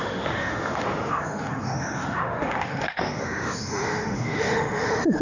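A golden retriever puppy stepping into a plastic tray over a steady background hiss: a few light knocks, then one sharp knock about two and a half seconds in. Two short high squeaks come near the end.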